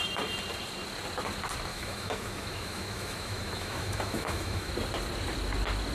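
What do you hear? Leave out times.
Irregular light clicks and scrapes of old copper windings being pulled out of an electric motor's stator, over a steady high-pitched insect trill.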